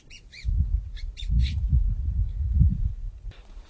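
Squirrel giving short, high-pitched chirps, three quick ones at the start and three more about a second in, over a low, uneven rumble.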